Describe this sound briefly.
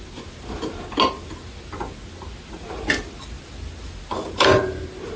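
Scattered metal clicks and knocks from hands adjusting the blade guide and vise of a 4x6 horizontal metal-cutting bandsaw that is not running.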